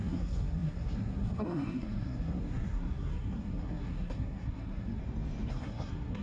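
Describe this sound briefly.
Indian Railways LHB passenger coaches rolling past with a steady low rumble of wheels on rail, and a crow cawing briefly a few times.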